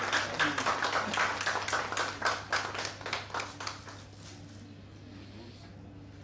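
Audience applauding, the clapping dying away about four seconds in to leave a steady low room hum.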